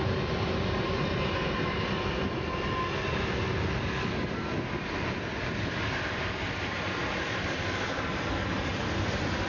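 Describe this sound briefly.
An Airbus A380-800's four turbofan engines running as the airliner lines up and begins its take-off run.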